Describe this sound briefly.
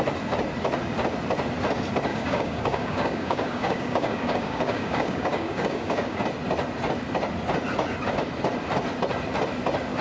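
Colas Rail class 56 diesel locomotive, with its Ruston-Paxman V16 engine, hauling a freight train past.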